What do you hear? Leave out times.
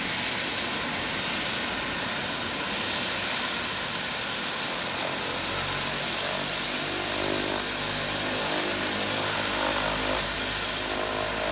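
Twin-engine turboprop plane's turbine engine spooling up.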